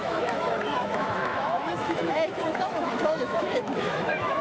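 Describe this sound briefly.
A crowd of spectators shouting and yelling all at once, many voices overlapping.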